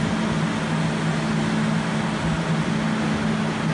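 Steady machine hum: a constant low two-note drone under an even fan-like hiss, unchanging throughout.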